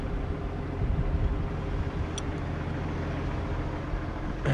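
Case IH Puma CVX tractor's diesel engine idling steadily, with a single sharp metallic click about halfway through.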